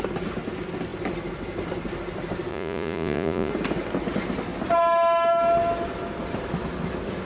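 PKP class SM42 diesel locomotive running slowly past at close range, its engine humming steadily, with occasional knocks from the wheels over the rails. About four and a half seconds in it sounds one horn blast lasting about a second.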